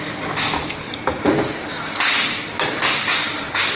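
Spatula stirring a thick gongura chicken curry in a nonstick pan: soft wet squelching with a few light taps and scrapes against the pan.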